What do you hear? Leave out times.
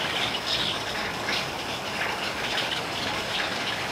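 Rain falling on flat rooftops: a dense hiss of drops.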